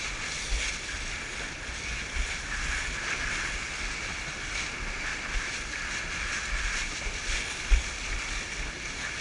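Wind rushing over the microphone while kitesurfing on the sea, a steady hiss of wind and water with irregular low buffeting thumps, the sharpest about seven and a half seconds in.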